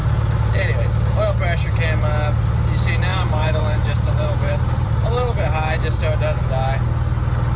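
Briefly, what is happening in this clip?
Lycoming IO-360 four-cylinder fuel-injected aircraft engine and propeller, having just caught on a hot start, running steadily at a fast idle of about 1100 RPM.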